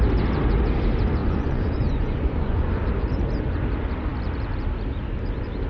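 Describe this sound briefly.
Ultralight aircraft engine running, with heavy wind rush on the open cockpit's microphone as it rolls down the runway. The sound fades gradually.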